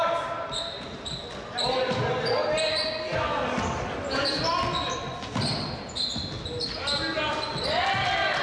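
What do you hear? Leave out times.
Basketball being dribbled on a hardwood gym floor during live play, with players calling out to each other, all echoing in a large gym.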